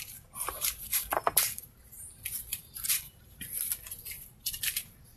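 Small clear plastic baggies of diamond painting drills crinkling and rustling as they are picked up and handled, in short irregular bursts.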